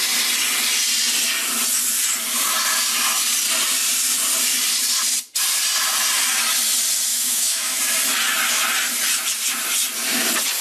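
Compressed-air blow gun hissing as it blasts sawdust out of a wood lathe's headstock, around the drive pulleys and belt. The air cuts off sharply for a moment about five and a half seconds in, then resumes.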